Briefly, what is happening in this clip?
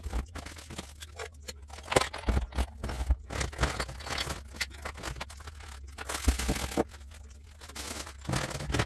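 Plastic bags and packaging rustling and crinkling in irregular bursts as items are handled and sorted by hand.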